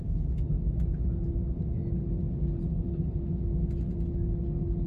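Cabin noise inside an Airbus A320 rolling on the ground: a steady engine hum over a low rumble from the wheels, with a few faint clicks.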